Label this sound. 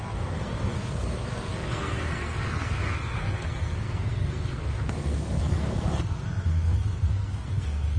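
motor vehicle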